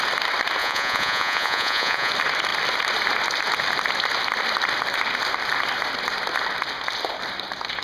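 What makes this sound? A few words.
applause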